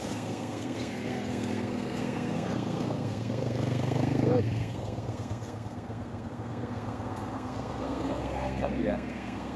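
Motorcycles running past on the road, one coming close and loudest about four and a half seconds in before its sound drops away, with more engine sound going on behind it.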